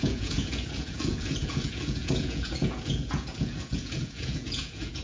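Wooden pestle rubbed in circles against soaked black-eyed beans in a wooden mortar, with repeated dull knocks about twice a second, working the skins loose to peel the beans.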